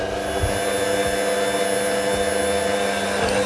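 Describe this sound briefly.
SMEG stand mixer running steadily at a constant pitch, its dough hook kneading a soft pinsa dough of flour, water, yeast and oil in a glass bowl.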